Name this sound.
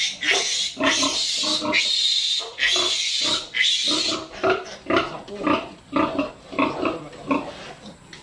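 piglet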